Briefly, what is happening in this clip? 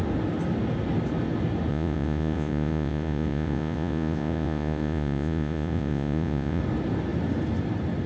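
Cabin noise of an Airbus A321 climbing after takeoff: a steady low rumble of the jet engines and rushing air, heard from a window seat over the wing, with a faint steady whine above it.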